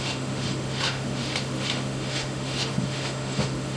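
A utensil stirring and mashing thick cake batter in a glass bowl, scraping against the glass in quick repeated strokes, about three a second.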